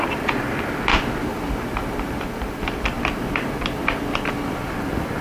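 Small screwdriver turning out a screw in the plastic bottom cover of a Lenovo B590 laptop: scattered light clicks and ticks, two sharper ones in the first second and a run of smaller ticks a couple of seconds later.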